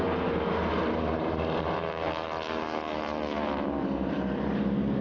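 Radial engines of two Boeing Stearman biplanes running in a formation pass overhead, a steady drone with a sweeping, phasing tone about halfway through as they go by.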